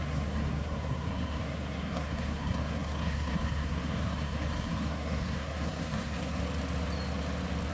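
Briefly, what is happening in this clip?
Kubota WR572 head-feed combine harvester cutting rice.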